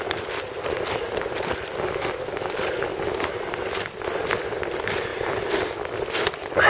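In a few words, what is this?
footsteps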